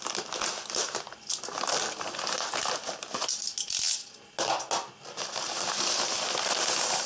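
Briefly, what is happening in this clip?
Plastic courier mailer crinkling and crackling as it is handled and slit open with a utility knife, with many short sharp crackles.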